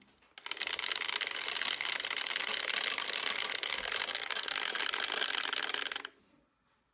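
Dice rattling steadily for about six seconds, starting and stopping abruptly: a roll that sets how many times the team list gets randomized.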